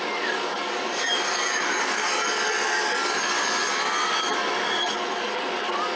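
Table saw running, its blade cutting through a wood board for a few seconds from about a second in, louder and with a high whine during the cut, then back to the steady free-running sound.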